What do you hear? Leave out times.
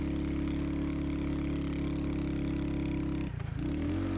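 Motorcycle engine running steadily while riding.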